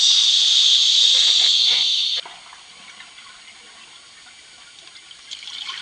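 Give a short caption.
A scuba diver breathing through a regulator, heard through an underwater camera housing.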